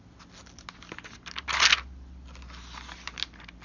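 Bible pages being turned by hand: a brief papery swish about halfway through, with small rustles around it and a sharp tick near the end.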